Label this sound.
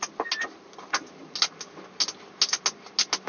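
threaded insert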